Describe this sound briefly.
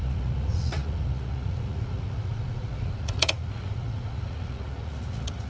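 A city bus's engine and running noise heard from inside the bus: a steady low rumble.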